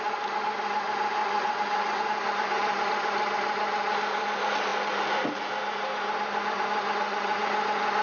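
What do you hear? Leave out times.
Homemade horizontal hydraulic log splitter running under load with a steady whine as its wedge is forced lengthwise through a long beech log. A few brief cracks or knocks come through the whine.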